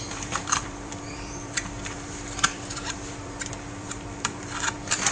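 Solid grease being smeared into the metal gear cover of a spice-mixer machine by hand: irregular small clicks and sticky dabs as the applicator works the grease, over a faint steady hum.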